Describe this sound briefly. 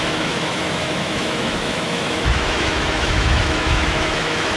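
A 42-inch axial flow pump at full capacity, its discharge pipe throwing a heavy torrent of water that pours and splashes steadily, with a steady engine hum beneath.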